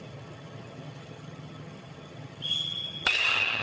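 A metal baseball bat hitting a pitched ball once, a sharp crack about three and a quarter seconds in with a ringing ping that fades away after it. A brief high, steady tone is heard about half a second before the hit.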